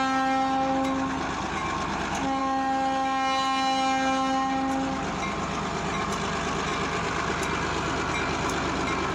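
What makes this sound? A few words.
freight train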